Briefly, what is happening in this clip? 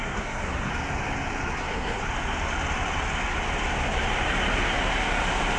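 Standing diesel passenger train running at the platform: a steady rushing noise that slowly grows louder.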